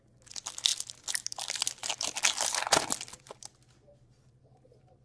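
Foil wrapper of a hockey card pack being torn open and crinkled: a dense crackling that lasts about three seconds.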